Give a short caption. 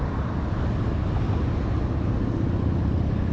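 Steady road traffic.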